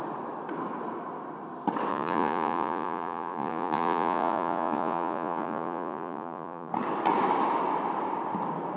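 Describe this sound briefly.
Frontenis rally.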